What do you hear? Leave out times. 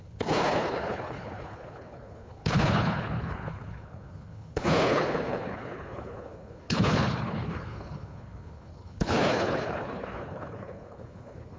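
500-gram aerial repeater cake firing 3-inch shells.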